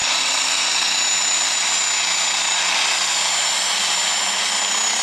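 Light super class pulling tractor's turbocharged diesel engine running flat out under load during a pull: a loud, steady rush with a high, level whine on top.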